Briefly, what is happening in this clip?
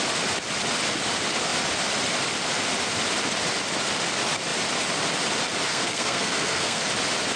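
Heavy rain falling steadily on a bamboo forest and a leaf-thatched shelter roofed with plastic tarp: a loud, even hiss with scattered drop taps.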